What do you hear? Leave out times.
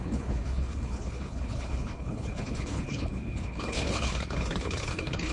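Rhaetian Railway electric train standing at the platform, giving a steady machinery whir over a low hum, with a thin high steady tone.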